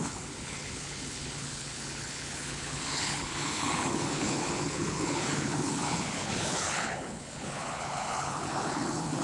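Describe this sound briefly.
Handheld car-drying blower running, a loud steady rush of air blasting water off the car's paint and glass. The rush swells and changes in tone several times.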